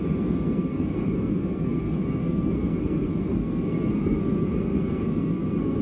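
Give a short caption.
Steady cabin noise inside a Boeing 737-500 in its climb after takeoff: its CFM56 jet engines running with the rush of air over the fuselage.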